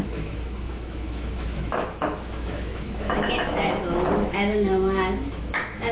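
A spoon clinking against small ceramic bowls as filling is scooped into a bowl: a sharp clink at the start and two more close together about two seconds in.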